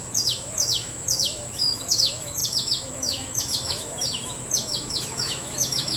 Una tienda a la orilla del camino. Los niños juegan y las motos pasan.